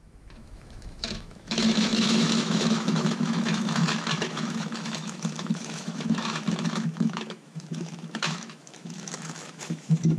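Dry dog food poured from a plastic bag into a plastic bowl: a dense rattle of kibble with crinkling of the bag, starting suddenly and thinning out after about six seconds. A steady low hum runs underneath.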